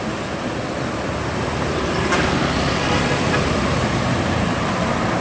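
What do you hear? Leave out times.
Road traffic passing, with the engines of heavy vehicles such as buses and trucks running.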